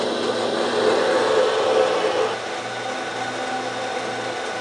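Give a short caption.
Horizontal metal-cutting bandsaw running, its blade sawing through a 1-inch 6061 aluminum round bar with a steady cutting noise over the motor's hum.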